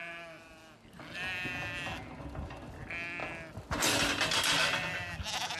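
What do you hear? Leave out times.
Zwartbles sheep bleating: a string of separate calls from several animals, some with a wavering quaver.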